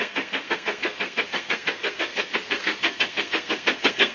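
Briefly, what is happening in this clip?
GWR 5101 class 2-6-2 tank engine No. 5199 working hard with a short goods train.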